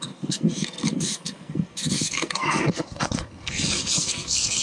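Carbon match-fishing pole being shipped out over a pole roller: uneven rattling and scraping of the sections running across the roller and through the hands, with a sharp knock about three seconds in.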